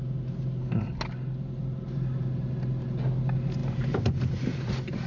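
Car-wash water spraying across a car's windshield, heard from inside the cabin over a steady low hum, with a couple of sharp knocks about a second in.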